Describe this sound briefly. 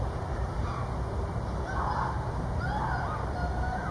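Wild birds calling outdoors.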